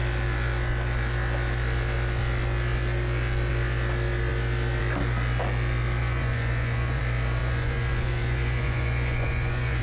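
Electric pet grooming clippers running with a steady buzz while shaving a dog's matted coat.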